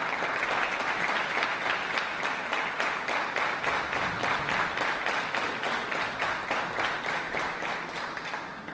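Audience applauding in a hall, the clapping thinning out and dying away near the end.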